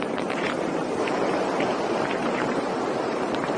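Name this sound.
wind noise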